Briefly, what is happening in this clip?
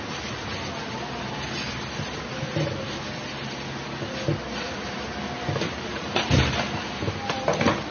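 Light taps and knocks of things being handled on a tabletop, over a steady room hiss.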